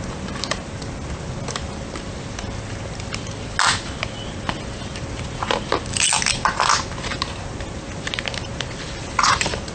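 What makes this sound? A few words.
paper cutting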